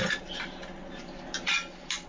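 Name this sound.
metal parts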